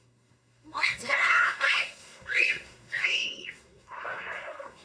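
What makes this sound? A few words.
child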